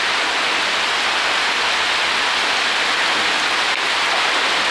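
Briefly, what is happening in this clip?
Steady hiss of water, even throughout.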